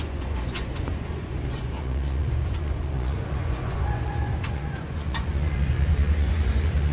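A low engine drone that grows louder in the second half. Over it come scattered clicks and rustles of handling and climbing, and a faint short bird call about halfway through.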